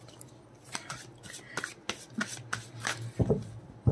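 Tarot cards being shuffled and handled: scattered crisp card clicks and rubs, then a dull thump near the end, the loudest sound.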